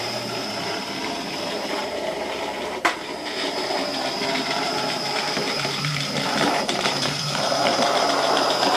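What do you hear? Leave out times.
Electrotren Taff Vale Railway 0-6-0 tank engine model running along the track: the five-pole electric motor whirring with a steady high whine, along with the sound of the wheels on the rails.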